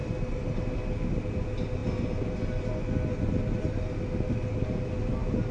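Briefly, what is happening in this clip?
John Deere 9670 STS combine running steadily while harvesting, heard from inside the cab: a constant deep rumble with a steady whine on top.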